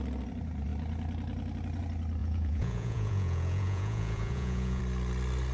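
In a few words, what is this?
engine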